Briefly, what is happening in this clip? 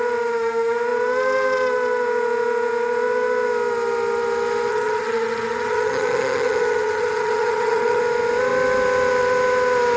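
Brushless 2204 motors and propellers of a small RC multirotor whining steadily, heard from the onboard camera.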